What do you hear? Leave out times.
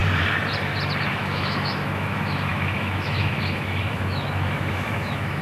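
A small propeller plane flies low overhead, its piston engine droning, with the pitch shifting as it passes.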